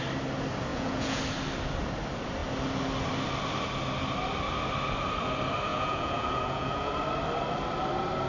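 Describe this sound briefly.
Washington Metro 7000-series railcars standing with a steady hum from their rooftop air-conditioning and auxiliary equipment.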